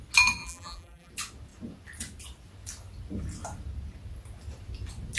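Eating at the table: chopsticks and a fork clicking against ceramic bowls, with one ringing clink of utensil on dish about half a second in, and wet slurping mouth sounds in between.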